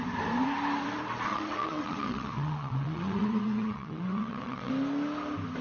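Offroad Corvette's engine revving up and down while its rear tires spin and squeal on asphalt in a donut burnout. The engine pitch drops sharply about three seconds in, then climbs again.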